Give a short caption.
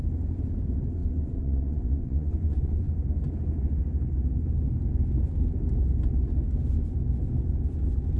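Car driving: a steady low rumble of engine and tyre noise.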